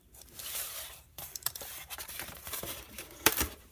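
Craft knife drawn along a ruler, scoring the paper face of a foam core board without cutting through the foam: a series of scratchy cutting strokes. Near the end a single sharp crack, the loudest sound, as the board is folded along the score.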